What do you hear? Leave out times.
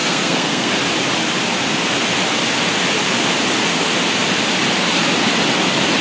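Ocean surf: waves breaking and washing as a steady, even rush.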